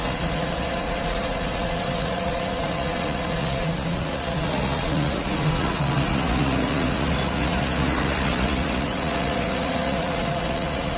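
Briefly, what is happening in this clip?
XCMG QY25K5A truck crane's diesel engine and hydraulics running steadily.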